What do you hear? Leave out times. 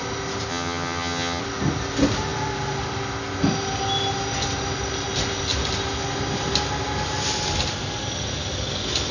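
Cabin sound of a Marcopolo Attivi Integral battery-electric city bus under way, driven by a WEG electric traction motor: a steady low rumble with a faint motor whine that rises and falls in pitch as the bus speeds up and slows. Occasional sharp knocks from the body.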